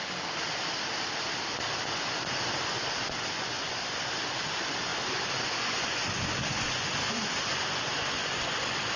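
Steady rush of a waterfall pouring over a rock chute, with a louder splash about two-thirds of the way through as a person slides down the chute into the pool.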